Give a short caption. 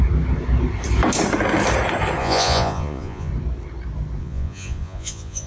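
Steel ruler and steel carpenter's square clinking and scraping on the table as they are put down, picked up and positioned.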